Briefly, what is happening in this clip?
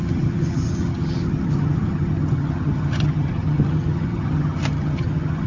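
An engine idling steadily with a low hum.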